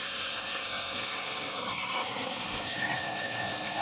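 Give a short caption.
F-14 Tomcat's twin jet engines spooling down as they run out of fuel.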